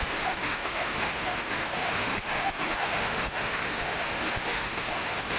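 Power looms running together in a weaving shed: a loud, dense, continuous mechanical clatter of many fast overlapping clicks.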